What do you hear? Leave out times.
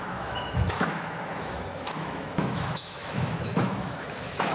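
Squash rally: the ball cracks off the rackets and the court walls again and again, with sneakers squeaking briefly on the court floor in between.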